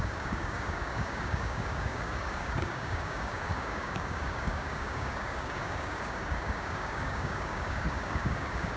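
Steady rushing of water over a weir, with wind buffeting the microphone in irregular low rumbles.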